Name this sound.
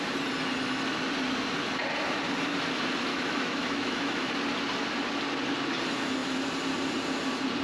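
car engine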